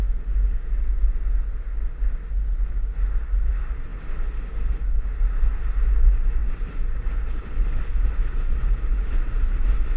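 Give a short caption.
Wind buffeting the microphone of a camera moving downhill on snow: a heavy low rumble that rises and falls, over a steady hiss of sliding on snow.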